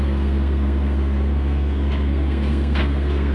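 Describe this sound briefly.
Diesel engine of a parked refrigerated delivery truck running steadily at idle: a loud, even low hum that holds one pitch throughout, with a few light clicks on top.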